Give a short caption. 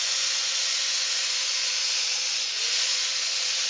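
Angle grinder running with its disc grinding the forged steel head of a monkey wrench, a steady high grinding hiss over the motor's whine. The motor's pitch sags and recovers each time the disc is pressed into the steel, about a dozen times.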